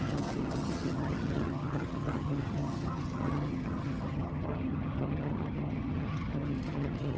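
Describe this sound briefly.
Several off-road dirt bike engines running and revving together, pitch rising and falling continuously, as riders gun their bikes to get through a jam of downed bikes on a loose dirt climb.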